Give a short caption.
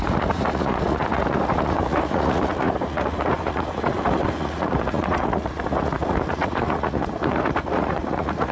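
Water rushing and splashing along the hull of a Hunter 23.5 sailboat moving fast through chop, with wind buffeting the microphone.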